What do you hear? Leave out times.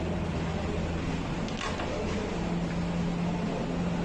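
Short sharp clicks of a carrom striker and coins on a carrom board.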